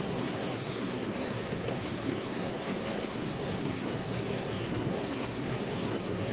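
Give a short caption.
Heavy rain pouring steadily, a dense hiss with fine pattering of drops.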